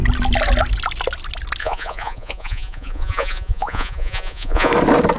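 Lake water trickling and dripping from cupped hands as it is scooped out of a hole in the ice, with small splashes; a louder breathy sound comes near the end.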